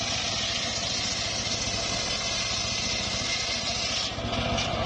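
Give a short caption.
Homemade table circular saw driven by an engine, running steadily throughout.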